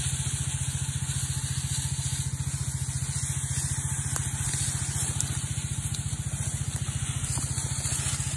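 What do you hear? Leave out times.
Spray lance hissing steadily as herbicide mix is sprayed onto undergrowth, over the constant hum of the Robin 3.5 hp engine driving the power-sprayer pump. A few short clicks come through.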